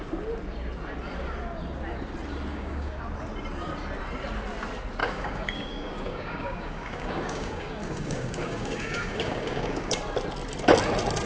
Sanderstraße, Berlin, Deutschland - car-free Sunday afternoon, short walk
walking and listening to street sounds, Sunday afternoon early Summer, all cars have temporarily been removed from this section of the road, in order to create a big playground for kids of all ages, no traffic, no traffic noise, for an afternoon, this street has become a sonic utopia.
(Sony PCM D50, Primo EM172)
6 June 2021